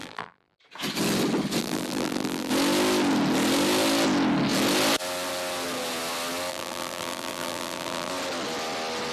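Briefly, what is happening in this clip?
125cc four-stroke semi-automatic engine block being started: three short bursts as it is kicked over.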